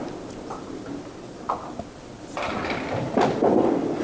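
A candlepin bowler's delivery in a bowling alley: a few faint knocks, then a rising rush of movement and a sharp knock near the end as the small ball is released onto the wooden lane, over a low alley murmur.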